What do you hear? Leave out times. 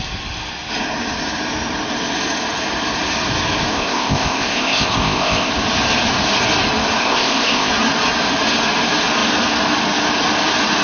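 Eurocopter EC135 helicopter starting up.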